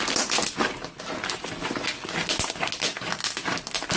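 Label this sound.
slime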